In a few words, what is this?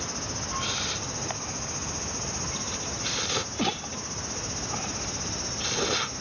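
eating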